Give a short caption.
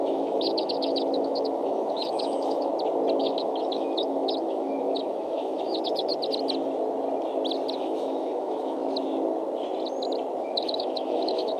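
Small songbirds singing around the nest, short bursts of rapid high trills repeated again and again, over a steady low hum.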